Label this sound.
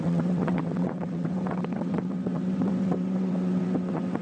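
motorboat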